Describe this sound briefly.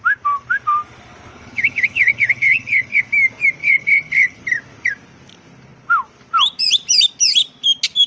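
Caged male green leafbird (cucak ijo) singing hard in loud bursts of rapid-fire phrases: quick chattering runs, strings of fast falling notes and rapid ticking trills, with short pauses between phrases.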